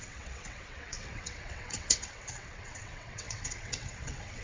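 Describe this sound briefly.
A kitten's claws clicking and scraping on a woven wicker surface as it paws at a cord: irregular light clicks.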